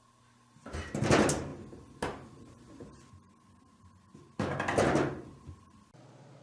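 Wooden-framed glass sliding doors rattling in their tracks: two loud rattles a few seconds apart, with a sharp knock between them.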